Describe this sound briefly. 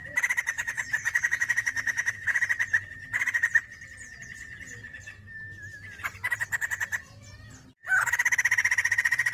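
White-crested laughingthrush singing.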